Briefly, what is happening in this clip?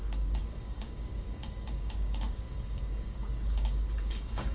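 Irregular clicking of a computer mouse and keyboard: about a dozen sharp clicks, some in quick runs, over a low steady hum.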